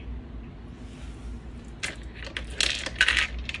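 Tiny hard sea-creature figurines being dropped back into a clear plastic organizer compartment. They make a quick flurry of light clicks and clinks about halfway through.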